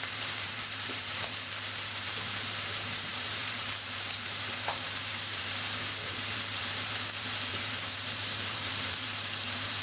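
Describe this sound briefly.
Squid and sliced onion sizzling in hot oil in a frying pan, a steady frying hiss, with wooden chopsticks stirring and scraping the pan now and then. A low steady hum runs underneath.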